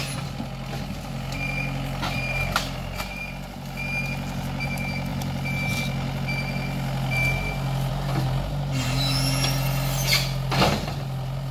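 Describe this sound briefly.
Compact track loader's engine running steadily, with its backup alarm beeping in two spells while it reverses. Loud knocks and crashes of wooden debris as the grapple bucket shoves and drops broken boards.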